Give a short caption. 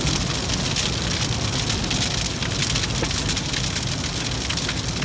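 A car engulfed in flames, the fire rushing and crackling steadily.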